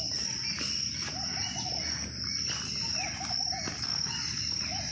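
Crickets trilling steadily at a high pitch, with a short low chirping call of three or four notes repeating about once a second.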